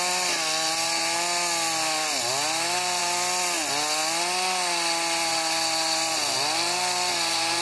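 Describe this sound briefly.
Two-stroke chainsaw ripping a very hard log lengthwise at high revs.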